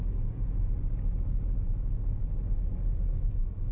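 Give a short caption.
Steady low rumble of a car cruising on an expressway, heard from inside the cabin: engine and tyre noise.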